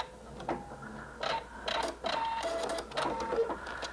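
Pfaff Performance Icon computerized sewing machine finishing its last stitch, tying off and cutting the thread with its automatic thread cutter: a string of irregular clicks and short motor whines.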